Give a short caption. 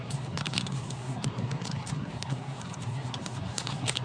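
Clear plastic binder sleeves crinkling and rustling as photocards are slid into their pockets and the pages are turned, with scattered soft ticks and taps. A low steady hum runs underneath.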